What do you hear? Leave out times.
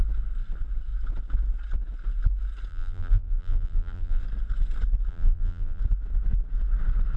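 Downhill mountain bike descending a rough, rocky dirt trail, heard from a helmet camera: heavy wind rumble on the microphone with constant rattling and knocking of the bike over rocks and ruts, and a steady high hum.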